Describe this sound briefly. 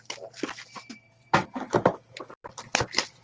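Hands handling a trading-card box and its cards.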